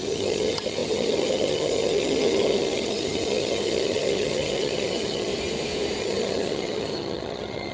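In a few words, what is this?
electric locomotive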